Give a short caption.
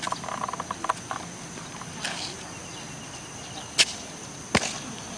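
Sharp snaps from the explosive strikes and foot stamps of a Chen-style taijiquan cannon-fist form, about seven scattered through.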